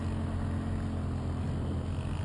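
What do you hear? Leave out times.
Single-cylinder engine of a Honda ATC200S three-wheeler running at steady, fairly low revs.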